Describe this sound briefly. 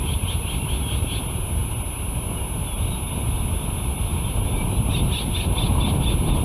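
Bald eagles calling at the nest.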